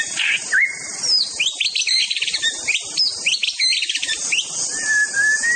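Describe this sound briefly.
White-rumped shama (murai batu) singing: loud, varied whistled phrases with quick rising and falling slurs and rapid clusters of notes.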